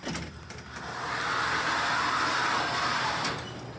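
Hydraulic elevator's sliding doors opening: a click near the start, then a smooth whoosh that swells over about two seconds and fades, over a steady low hum.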